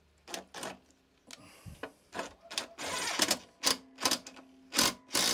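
DeWalt cordless impact driver running a bolt into a lawnmower exhaust guard in a string of about ten short trigger bursts, with one longer run a little over two and a half seconds in.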